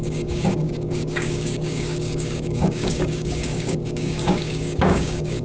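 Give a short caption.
A spatula scraping and tapping in a non-stick frying pan as an egg is turned, giving about half a dozen short, scattered knocks over a steady low hum.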